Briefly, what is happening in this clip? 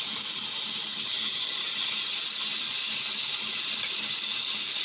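Yogurt-marinated chicken pieces frying in hot oil in a pan: a steady, even sizzle.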